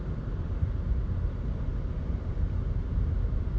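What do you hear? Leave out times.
Steady low rumble of a car's road and engine noise heard from inside the cabin while driving.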